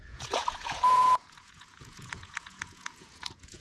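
A small fish tossed overboard lands in the water with a light splash, followed about a second in by a short, sharp-edged beep: a burst of hiss with a steady tone, the loudest thing here. A few faint clicks follow in the quiet.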